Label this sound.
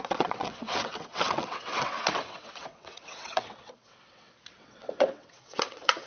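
handling noise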